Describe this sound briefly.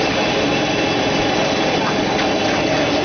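Steady rushing, sizzling noise from a gas-fired deep-fryer working at a street-food stall, with a few faint clicks on top.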